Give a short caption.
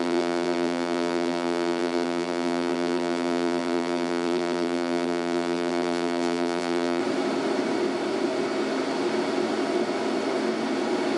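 Steady hum of a Centram low-floor tram's onboard equipment while the tram stands still, an even machine drone with a few fixed tones that does not change.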